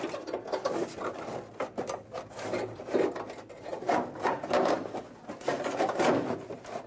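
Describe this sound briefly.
Thin embossed metal heat shield under a Ford Focus crinkling, scraping and rattling against the underbody as it is worked back into place by hand, in an irregular run of rubs and small clicks.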